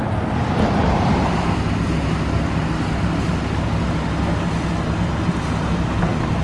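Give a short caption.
Road traffic noise.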